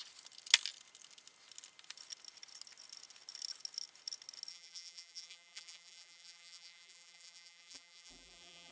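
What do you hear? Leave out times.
Hex key and steel hardware clicking, tapping and rattling on a milling-machine table as a fixture plate is bolted down.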